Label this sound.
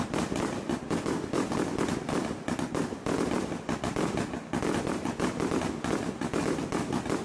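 firework cake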